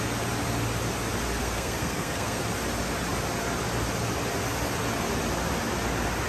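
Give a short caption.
Conveyor car wash tunnel equipment running around a car: spinning brushes and water spray make a steady rushing noise.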